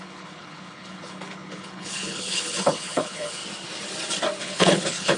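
An aluminium stepladder being picked up, moved and set down: a few sharp metal knocks and clanks in the second half, the loudest near the end, over a steady hiss that begins about two seconds in.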